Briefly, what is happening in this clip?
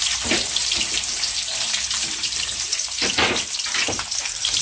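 Tilapia frying in hot oil in a wok.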